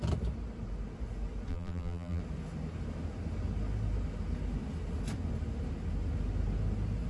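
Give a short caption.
A vehicle driving at low speed, heard from inside the cabin: a steady low rumble of engine and tyres that grows gradually louder.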